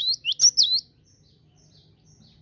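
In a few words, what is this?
tit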